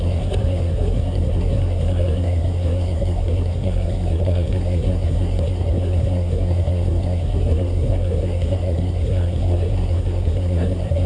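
Cessna 172's piston engine and propeller running steadily at idle after start, heard from inside the cockpit.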